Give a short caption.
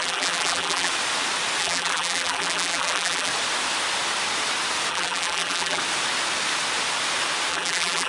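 Steady rain falling, an even hiss with no separate drops or thunder standing out.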